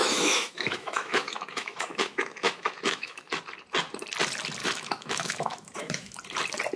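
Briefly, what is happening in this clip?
Close-miked eating: jajangmyeon noodles slurped in repeated long wet draws, with wet chewing and crunchy bites of kimchi in between.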